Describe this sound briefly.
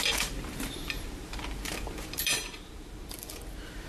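Eating and tableware sounds: sharp clicks and knocks as a ceramic mug is sipped from and set down on a table.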